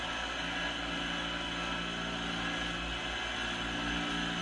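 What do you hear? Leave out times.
Electric motor of an electrospinning disc collector spinning the shaft and disc at a little over 3,000 rpm, a steady whir.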